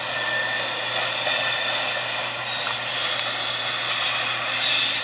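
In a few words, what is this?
freight train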